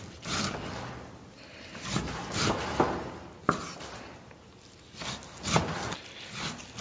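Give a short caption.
Chinese cleaver cutting pork belly into cubes, the blade knocking down onto a round wooden chopping block at irregular intervals.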